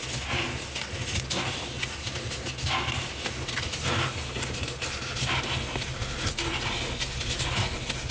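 Gloved hand scooping and squeezing a heap of powdered laundry detergent: faint, irregular soft crunching and rustling of the powder and the disposable glove.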